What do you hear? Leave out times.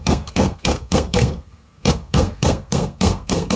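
Rapid hammer and mallet blows on a silver strip over a metal hatchet stake, folding its edge over a silver wire.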